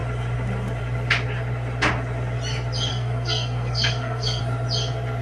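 Newly hatched chick peeping inside an egg incubator: about six short, high peeps, roughly two a second, in the second half, after two sharp clicks.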